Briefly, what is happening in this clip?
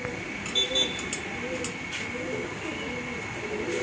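Pigeons cooing.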